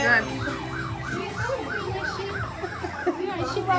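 A siren-like wail: a high tone sweeping up and down quickly, about three times a second, over a few seconds.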